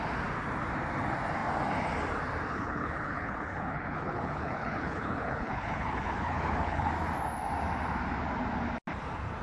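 Steady traffic noise of a busy multi-lane highway, heard from a moving vehicle: tyre and engine noise with no single event standing out. A faint high whine passes around six and a half to seven and a half seconds in, and the sound cuts out for an instant about eight and a half seconds in.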